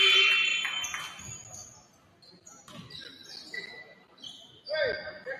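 Gym scoreboard buzzer sounding once at the start, a loud tone of under a second that rings on in the large hall. Voices of players and spectators follow.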